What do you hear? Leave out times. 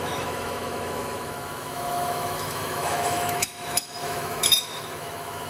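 Steady hum and whine of workshop machinery.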